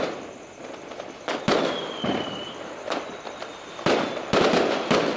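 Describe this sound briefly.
Fireworks going off.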